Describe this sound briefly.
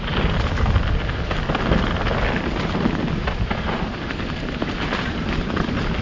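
Mountain bike riding down a dirt forest singletrack: a dense low rumble of tyres over dirt and roots, with many small knocks and rattles from the bike, picked up by a bike- or body-mounted camera.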